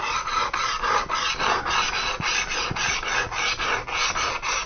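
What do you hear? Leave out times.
Diamond hone of a Work Sharp Precision Adjust knife sharpener scraping in quick, even back-and-forth strokes along a steel knife edge, a steady gritty rasp. This is the coarse-grit stage, working the edge until a burr is raised before moving up to the 600 grit.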